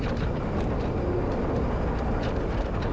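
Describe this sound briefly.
Loud, steady rumble of wind on the microphone and the rolling noise of fat-bike tyres on a packed dirt road during a fast downhill run, with a few small ticks from grit and gravel.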